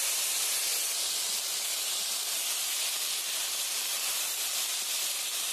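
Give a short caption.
Wet, freshly soaked jujubes (kul) frying in hot oil in a karahi: a loud, steady sizzling hiss as their water boils off in the oil.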